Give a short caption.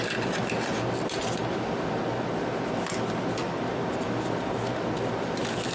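Hard plastic clicks and light rustling from a hearing-aid charging case being opened by hand and its plastic-and-paper insert with the hearing aids being pulled out.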